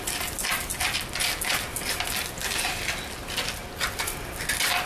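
Serrated grapefruit spoon scraping seeds and stringy pulp out of a halved butternut squash: a run of faint, quick scrapes, several a second.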